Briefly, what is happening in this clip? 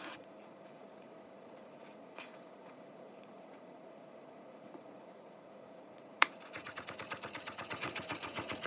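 Chef's knife cutting carrot on a cutting board.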